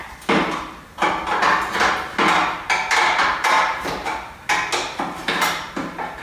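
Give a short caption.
Wrench undoing the 10 mm bolts on a VW Beetle engine's sheet-metal cooling tin.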